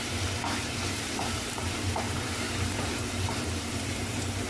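Chopped tomato, onion and green chillies sizzling in oil in a nonstick pan as a spatula stirs them, with a few light knocks of the spatula against the pan in the first couple of seconds.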